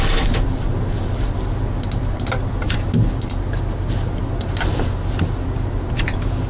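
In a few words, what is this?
keyboard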